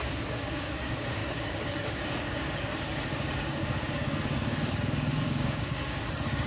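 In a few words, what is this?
frying oil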